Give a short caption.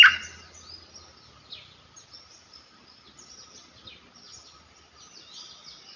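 Bulbul calling.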